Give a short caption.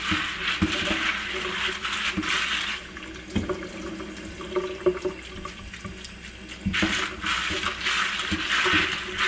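Kitchen faucet turned on, its stream running into a plastic colander of dry beans in a stainless steel sink while a hand stirs the beans. The water gets louder in three stretches, with small clicks and rattles between them.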